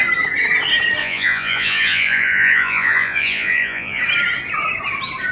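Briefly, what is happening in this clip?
Many caged white-rumped shamas (murai batu) singing at once: a dense chorus of overlapping whistles, chirps and quick trills.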